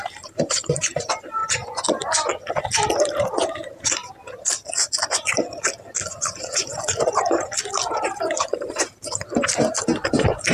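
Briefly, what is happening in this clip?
Close-up wet chewing of a mouthful of rice and fish curry eaten by hand, full of quick sharp mouth clicks.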